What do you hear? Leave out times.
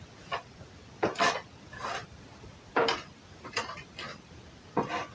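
Long-handled manure fork scraping and scooping donkey manure off a dirt stall floor, in about a dozen short, irregular strokes.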